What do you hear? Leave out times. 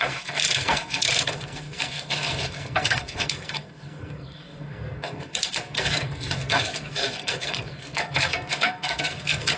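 Hand ratchet wrench clicking in repeated quick runs as bolts are turned out.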